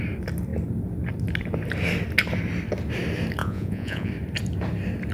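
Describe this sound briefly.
A person chewing chocolate close to the microphone: irregular small crunches and wet mouth sounds over a steady low hum.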